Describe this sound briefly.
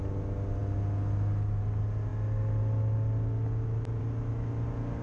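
An MGF race car's engine heard from inside its stripped-out cabin, running hard under load on track. The loud engine drone rises and falls in pitch several times as the car accelerates, lifts off and picks up again through the corners.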